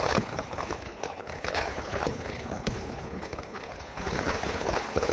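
Kerala temple-festival fireworks (vedikkettu): a dense, continuous crackle of firecrackers and bursting aerial shells, with a few sharper single bangs standing out. The crackle swells louder again about four seconds in.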